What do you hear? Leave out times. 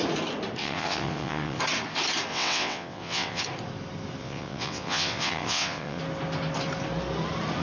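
Volvo crawler excavator's diesel engine running steadily.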